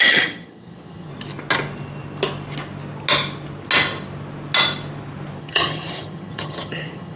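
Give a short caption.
Perforated ladle knocking and clinking against the side of a metal cooking pot as boiled chicken pieces are lifted out of the broth.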